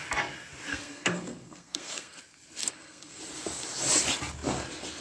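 Camera handling noise: a few faint clicks and knocks with patches of rustling.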